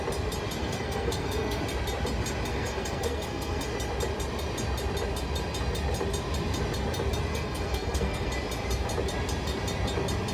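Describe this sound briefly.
Freight train of covered potash hopper cars rolling past, a steady rumble of steel wheels on the rails with faint steady ringing tones over it.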